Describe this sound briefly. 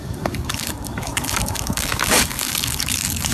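Footsteps crunching on a thin crust of icy snow over asphalt roof shingles: irregular crunches and small crackles over a low rumble.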